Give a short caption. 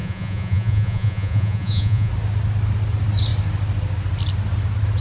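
Small birds chirping outdoors.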